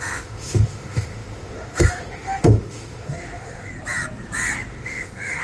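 Crows cawing repeatedly, with a few sharp strikes of a large knife chopping through a stingray on a tabletop; the two loudest strikes come about one and a half and two and a half seconds in.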